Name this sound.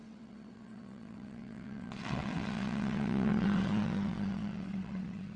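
water splash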